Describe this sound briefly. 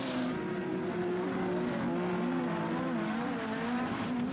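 Several touring-class autocross cars racing on a dirt track, their engines revving up and down over and over as they accelerate and lift through the corners. Loud throughout.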